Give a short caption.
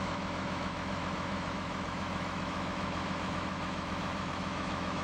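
Tractor engine running alongside grain-handling machinery as tipping trailers unload barley at the grain store.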